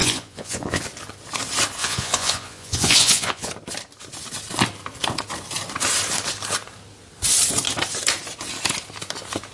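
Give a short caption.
Paper banknotes rustling and crinkling in irregular bursts as they are handled and slid into the slots of a leather wallet, with a few small clicks and taps from the handling.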